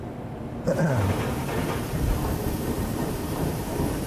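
GMI Laser III FX bridge laser starting its cutting cycle: about a second in, a loud steady rush of air cuts in with a brief falling whine at its start. This is the fume-extraction fan switching on as the laser head moves into position and the hood comes down.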